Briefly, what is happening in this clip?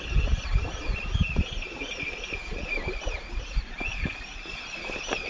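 Spinning reel on a surf-casting rod being cranked to retrieve line, a steady whir from the reel's gears that wavers with each turn of the handle.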